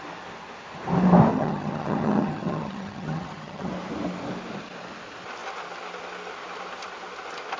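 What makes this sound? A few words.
thunderstorm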